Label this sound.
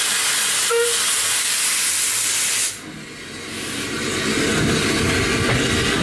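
steam locomotive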